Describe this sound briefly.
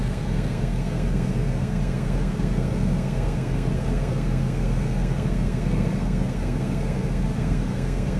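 Boat engine running at a steady low drone, with no change in pitch or speed.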